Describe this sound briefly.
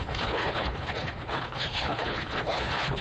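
A roll of Frost King self-adhesive foil duct insulation being handled and unrolled.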